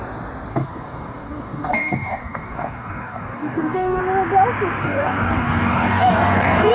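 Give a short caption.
A small kiddie train ride running.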